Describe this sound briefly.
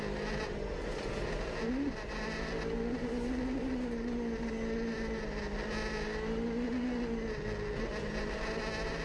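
Peugeot 306 Maxi kit car's engine heard from inside the cabin at full rally pace. The note climbs and falls over and over, with quick drops between rises as the driver changes gear and lifts for corners.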